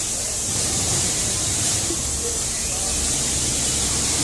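Steady hiss, strongest in the high range, with a low hum underneath, holding an even level throughout.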